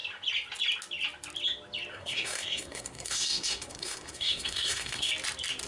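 Crinkling and rustling of a sticker pack's wrapping being torn open by hand: a dense run of quick crackles.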